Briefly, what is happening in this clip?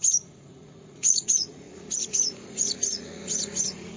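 Male blue-crowned hanging parrot (serindit) calling.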